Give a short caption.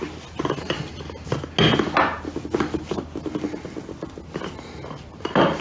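Wooden rolling pin rolling out pasta dough on a stone countertop.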